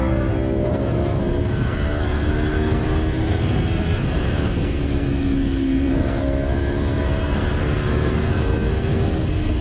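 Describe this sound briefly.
2020 Kawasaki Ninja 400's parallel-twin engine running at highway speed, its pitch shifting up and down a few times with the throttle, under heavy wind rush on the microphone.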